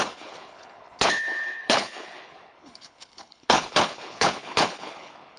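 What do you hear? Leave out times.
Handgun shots fired in quick strings of two to seven.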